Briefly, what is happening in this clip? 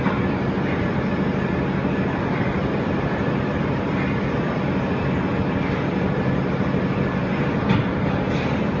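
Steady hum of a flat UV curing machine running on a factory floor, its conveyor and lamp fans going.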